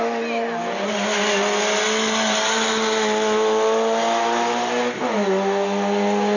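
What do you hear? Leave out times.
Peugeot hatchback race car engine accelerating hard uphill. Its pitch climbs steadily and falls sharply at each gear change, several times over.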